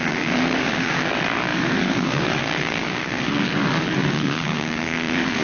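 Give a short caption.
Four-stroke motocross bikes racing on a grass track, their engines running loud and continuously with no break.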